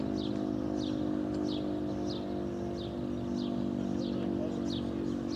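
Sterling M10 dual-tone civil defense siren sounding a loud, steady chord. A short, falling high chirp repeats about every two-thirds of a second over it.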